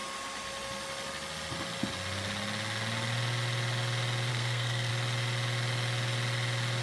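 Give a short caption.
Neato robot vacuum starting up.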